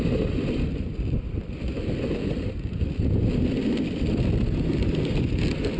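Dog sled running over a packed snow trail behind a husky team: a steady rough noise of the sled sliding and jostling, mixed with wind rumble on the chest-mounted camera's microphone.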